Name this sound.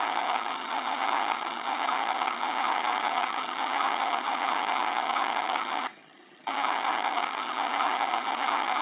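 static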